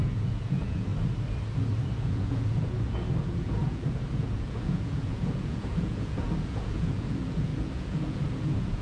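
River-rapids raft being hauled up the ride's lift conveyor, a steady low rumble of the lift mechanism under the raft.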